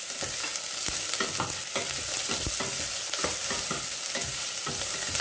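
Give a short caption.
Garlic and onion sautéing in hot oil: a steady sizzle, with a cooking utensil scraping and clicking against the pan as it is stirred.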